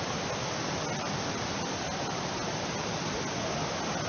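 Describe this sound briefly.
Steady rush of a waterfall and a rocky stream pouring over lava rock.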